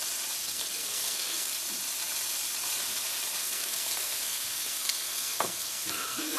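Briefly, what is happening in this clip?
Chicken breast pieces sizzling steadily in hot oil in a nonstick skillet, with a few light clicks and scrapes as metal tongs turn them.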